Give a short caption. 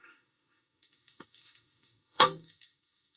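A single loud, sharp thunk with a short ringing tail as the steel chisel forged from a leaf spring is driven into the top of a wooden stump and sticks there. A fainter tap comes just before it, over a steady high hiss with light crackling.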